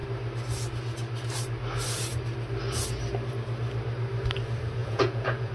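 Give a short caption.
Paintbrush strokes brushing primer onto the bare wood inside a cabinet box: soft, intermittent swishes over a steady low hum.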